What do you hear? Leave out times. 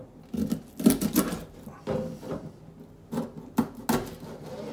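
Kitchen knife cutting the head off a whole herring on a plastic cutting board: irregular crunches as the blade goes through the backbone, with taps and knocks of the knife and fish against the board.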